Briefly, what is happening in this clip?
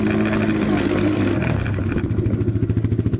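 ATV (quad bike) engine heard close up from a camera on the quad, running with a pulsing exhaust beat.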